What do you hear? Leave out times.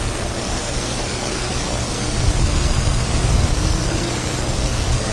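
Half-track snow rail buggy driving over snow, its motor faint and distant under a steady hiss.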